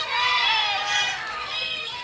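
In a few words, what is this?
softball bat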